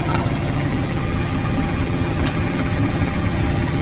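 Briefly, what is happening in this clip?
John Deere 1025R compact tractor's three-cylinder diesel engine running steadily at idle, with a few faint clicks.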